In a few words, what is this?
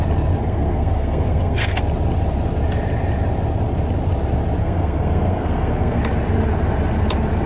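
car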